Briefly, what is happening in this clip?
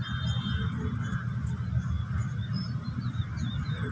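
Birds calling outdoors.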